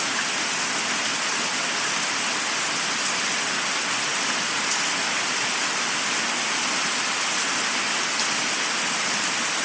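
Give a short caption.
Steady, even rain, a dense hiss of falling rain with no change in strength.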